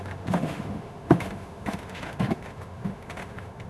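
Footsteps on a lake dock: about six steps, a little over half a second apart, the one a little past a second in the loudest.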